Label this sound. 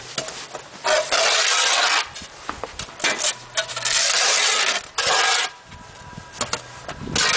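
snow shovel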